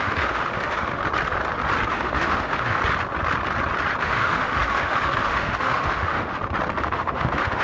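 Steady rushing noise of a volcanic eruption: a dense, even hiss with no breaks, loudest in the middle of the range.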